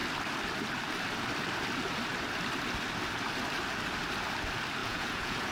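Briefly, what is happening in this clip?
Mountain stream rushing over and between rocks: a steady hiss and wash of flowing water.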